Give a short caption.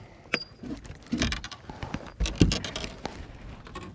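A hooked fish splashing at the side of a boat as it is reeled in and netted, mixed with rattles and clicks of the rod, reel and landing net and sharp knocks against the boat.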